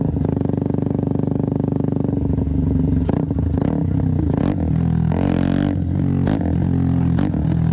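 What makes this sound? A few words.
motorcycle engine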